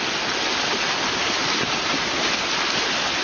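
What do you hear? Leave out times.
Water spilling over a small weir into a concrete channel and churning in the pool below: a steady, loud rush. The stream is running high with meltwater.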